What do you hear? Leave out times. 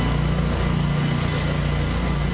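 Engine-driven pressure washer running steadily while its wand sprays a high-pressure jet of water onto concrete, the engine's steady drone under the hiss of the spray.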